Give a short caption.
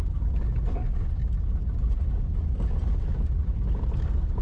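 Car driving: a steady low rumble of engine and road noise, with faint rattles, unchanging throughout.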